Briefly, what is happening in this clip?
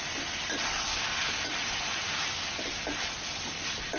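Mixed vegetables and spice powders frying in oil in a stainless steel kadai, sizzling steadily while a ladle stirs them.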